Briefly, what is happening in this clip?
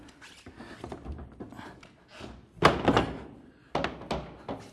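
Wooden sauna wall panel being knocked and pushed into place: a series of wooden knocks and thunks.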